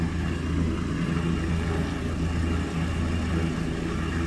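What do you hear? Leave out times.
Air ambulance helicopter running on the ground before take-off, a steady low hum of engines and rotor that holds level throughout, heard from inside a car.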